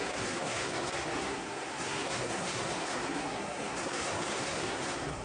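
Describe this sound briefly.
Car-body press shop noise: a steady machinery din with frequent sharp metallic clanks and clicks.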